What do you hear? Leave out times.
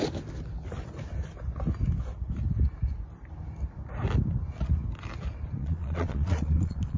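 Zipper on a nylon stand-up paddleboard carry bag being pulled closed in a series of short runs, with rustling of the bag as it is handled.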